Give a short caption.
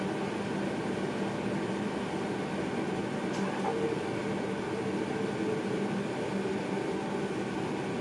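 Electric passenger train running, heard inside the driver's cab: a steady rumble of wheels on rail with a constant hum.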